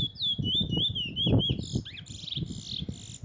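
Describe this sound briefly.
Caged bullfinch singing.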